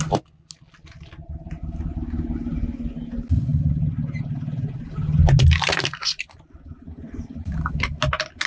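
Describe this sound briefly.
Car tyre rolling slowly over small plastic bottles, a paper bucket and plastic toys, crushing them: a string of sharp cracks, pops and crunches over the low hum of the car's engine. The hum starts and stops abruptly several times.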